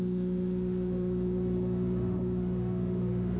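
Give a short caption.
Motorboat engine speeding up.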